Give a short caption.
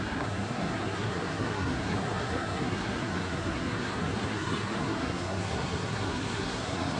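Mountain stream rushing over rocks.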